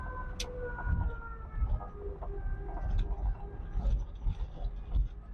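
A car being driven: a steady mechanical whine that drifts slowly in pitch, over low rumbling with irregular thumps.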